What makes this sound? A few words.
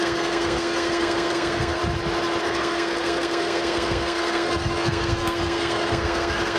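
metal lathe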